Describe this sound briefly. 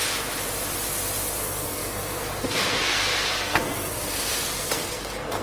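Factory process noise: a steady rushing hiss over a low machine rumble.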